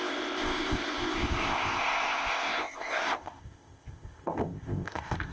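Power drill driving a long screw through a timber collar tie into a rafter: the motor runs steadily for about three and a half seconds, dips slightly in pitch near the end as the screw draws the timbers together, then stops. A few sharp knocks follow.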